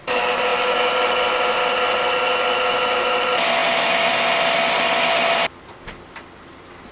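Sailrite sewing machine's motor running steadily at speed for about five seconds, winding a bobbin. It starts sharply, shifts slightly in pitch partway through, then stops suddenly, followed by a few faint clicks of handling.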